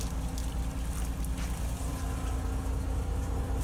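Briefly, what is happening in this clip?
Fishing boat's engine idling with a steady low hum.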